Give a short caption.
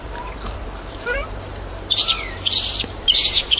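Newborn Japanese macaque crying.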